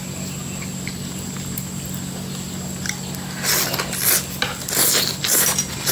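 Close-miked eating of grilled beef rolls with bell pepper and enoki mushrooms: biting and chewing, with a run of short, sharp crunching clicks from about halfway through. A low steady hum sits underneath.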